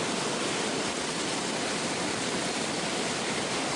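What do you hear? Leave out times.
Steady rushing of flowing stream water, an even hiss with no break or change.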